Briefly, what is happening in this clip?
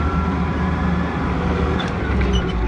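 John Deere 310E backhoe's diesel engine working at high revs.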